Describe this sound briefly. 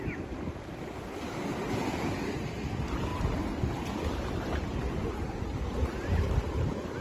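Small sea waves washing in over the sand at the water's edge.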